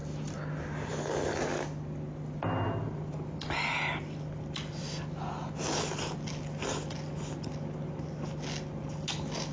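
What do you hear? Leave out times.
A person eating Thai boat noodle soup: a string of short slurps of noodles and broth, with chewing and sharp mouth clicks between them. A steady low hum runs underneath.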